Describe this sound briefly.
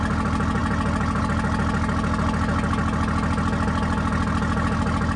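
The engine of a WWII LCVP Higgins boat idling steadily, an even, unbroken running sound with a low, regular pulse.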